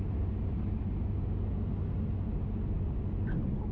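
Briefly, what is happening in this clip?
Steady engine drone and airflow heard inside the cockpit of a Van's RV-12 light sport airplane, its Rotax engine and propeller running during the landing flare and touchdown.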